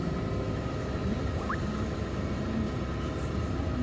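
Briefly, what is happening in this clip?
Inside a LiAZ-5292.67 CNG city bus on the move: steady engine and drivetrain hum over road noise, with faint whining tones.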